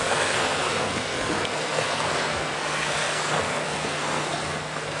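Wind blowing on the microphone over waves and washing water: a steady rushing noise.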